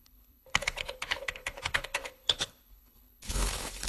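Rapid computer keyboard typing, a dense run of clicks lasting about two seconds. Near the end it is cut off by a sudden loud burst of static noise, a glitch effect.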